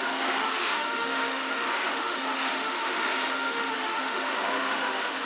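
Paint booth ventilation fans running steadily: an even airflow hiss with a constant hum.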